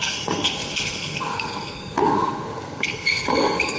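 Tennis ball struck by rackets in a baseline rally on a hard court: three sharp hits about a second and a half apart, with softer ball bounces between them and short high squeaks of shoes on the court.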